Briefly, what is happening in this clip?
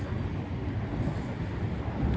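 Steady low wind rumble on the microphone, with a few sharp clicks as the car cover's tie-down straps and buckles are handled.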